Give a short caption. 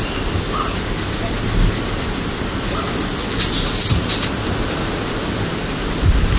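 Coloured pencil scratching on a paper Zentangle tile in faint, short shading strokes.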